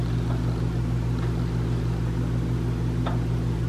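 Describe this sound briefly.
A steady low hum, even and unchanging, with a few faint light clicks.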